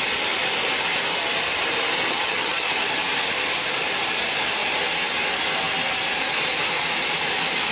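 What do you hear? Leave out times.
Band sawmill blade ripping lengthwise through a large log, with the saw's motor running under load. The sound is a steady, even whir of cutting throughout.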